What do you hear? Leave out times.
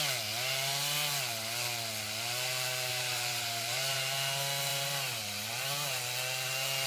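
Two-stroke chainsaw cutting into the trunk of a large red oak, its engine speed dipping again and again as the chain bites.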